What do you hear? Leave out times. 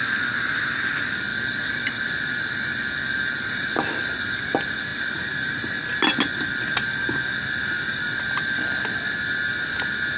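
Steady chorus of night insects, crickets among them, in high continuous tones. Scattered clinks and knocks of a wooden rice paddle on a metal pot and an enamel plate as rice is served.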